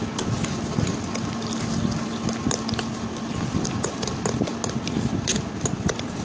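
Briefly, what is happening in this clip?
A metal utensil clicking and scraping against a bowl while mashing banana with sugar.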